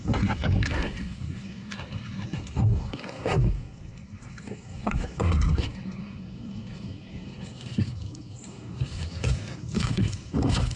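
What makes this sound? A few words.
boat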